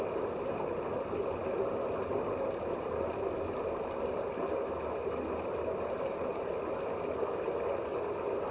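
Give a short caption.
Steady rush of circulating water with a gurgle, in a pond full of angelfish.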